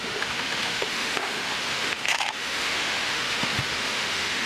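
Steady rain falling, heard from inside a glamping dome: an even hiss, with one brief louder sound a little over two seconds in.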